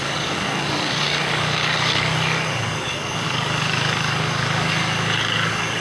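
A steady low mechanical hum over a faint hiss, swelling a little and easing off now and then.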